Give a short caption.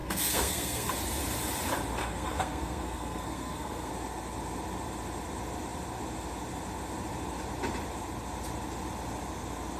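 Electric commuter train on the Keisei Chihara Line running along the track, heard from just behind the driver's cab: a steady low rumble of wheels and motors.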